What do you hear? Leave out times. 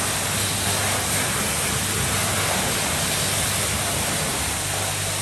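Car wash machinery running.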